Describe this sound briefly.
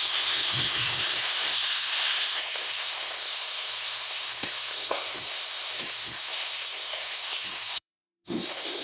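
Fish pieces frying in hot oil in an iron kadai.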